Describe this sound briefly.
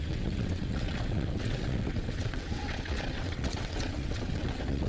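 Wind rushing over an action camera's microphone and knobby mountain-bike tyres rolling over loose, dusty dirt singletrack, a steady loud noise.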